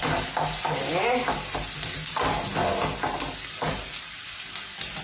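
Onion, garlic and chili frying in oil in a steel pan, sizzling steadily while a spoon stirs and scrapes them around. A few sharper knocks come from the spoon hitting the pan.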